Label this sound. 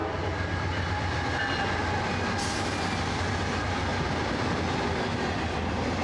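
freight train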